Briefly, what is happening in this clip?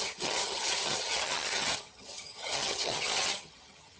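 Plastic garment packaging crinkling and rustling as it is handled and a dress is pulled out.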